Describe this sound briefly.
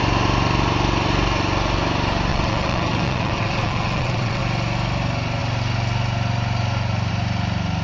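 Weima 1100F-6 walk-behind tractor's single-cylinder engine running steadily under load as the machine pulls a plough through garden soil.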